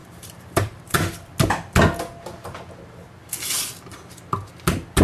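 A chef's knife and garlic cloves knocking and tapping on a wooden cutting board while the cloves are crushed and peeled: a string of irregular knocks, with a short scraping rustle about three and a half seconds in.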